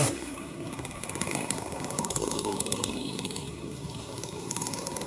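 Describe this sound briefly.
Petrol chainsaw bucking a log: a quick rev from idle.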